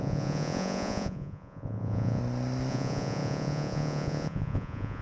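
Saab B204 turbocharged 2.0-litre four-cylinder in a Vauxhall Astra, heard at the exhaust, revving up hard under acceleration. It drops away briefly about a second in, then pulls again with a slower climb in pitch and cuts off suddenly near the end.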